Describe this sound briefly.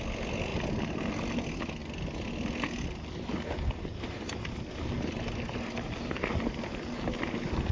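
Diamondback Atroz 3 mountain bike rolling along a dirt singletrack: steady tyre noise on the dirt, with frequent short clicks and rattles from the bike over bumps and roots. A low rumble of wind on the microphone runs under it.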